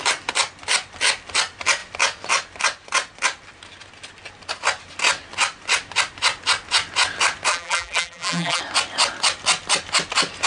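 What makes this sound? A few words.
sanding sponge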